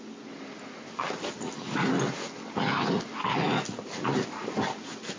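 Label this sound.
dog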